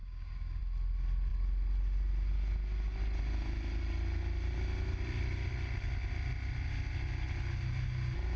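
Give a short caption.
Motorcycle engine running at road speed, heard from on board the bike, with steady wind noise. The engine note rises and falls gently with the throttle.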